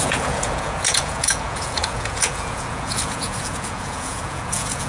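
Scattered light clicks and taps, a few in quick succession about one to one and a half seconds in, from a new speedometer sensor being handled and pushed into its housing by a gloved hand.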